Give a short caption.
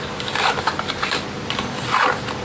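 Tarot cards handled on a wooden table: soft scattered clicks and taps.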